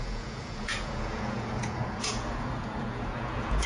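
A few sharp clicks and ticks over a steady low hum at a Landis sole-stitching machine, as the stitching thread is handled after the boot comes out. The loudest clicks come about a second in and just before the end.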